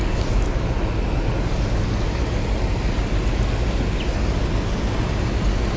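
Steady rushing noise with a heavy low rumble and no distinct events.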